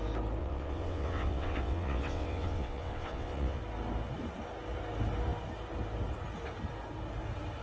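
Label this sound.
excavator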